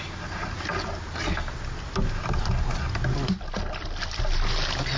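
A canoe being paddled with a double-bladed paddle: splashing strokes and scattered knocks and clicks over a steady low rumble.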